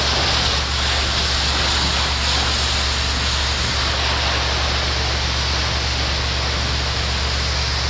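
Fire hose nozzle spraying a straight stream of water onto smouldering debris: a loud, steady hiss and splatter, with a constant low hum underneath.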